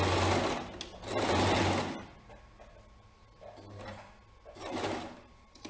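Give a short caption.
Electric domestic sewing machine stitching a zipper onto lining fabric in short runs.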